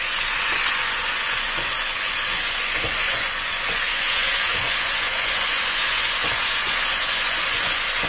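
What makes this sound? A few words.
frying pan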